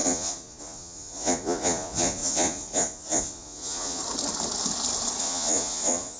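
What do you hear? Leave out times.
Concrete work at a tie-beam form: irregular knocks and clatter from a worker's bucket and tools.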